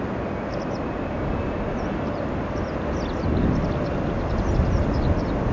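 Distant jet airliner rumble, growing a little louder about three and a half seconds in, with small birds chirping over it.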